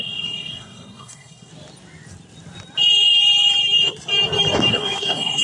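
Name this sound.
vehicle horn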